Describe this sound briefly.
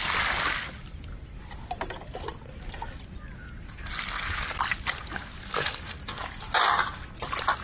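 Hands swishing fresh fenugreek leaves around in water in a steel bowl to wash them: repeated bursts of sloshing and splashing.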